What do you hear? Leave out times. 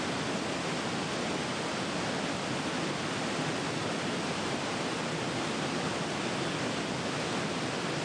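Waterfall: a steady, unbroken rush of falling water with an even hiss across high and low pitches, holding at one level throughout.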